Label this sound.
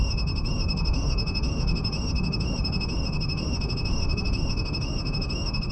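radar detector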